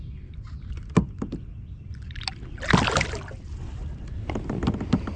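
Water splashing beside a kayak as a released bass kicks away, loudest in one burst about two and a half seconds in, with a few light knocks.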